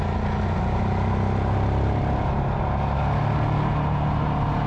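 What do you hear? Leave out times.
Royal Enfield Himalayan's 411 cc single-cylinder engine running steadily under way.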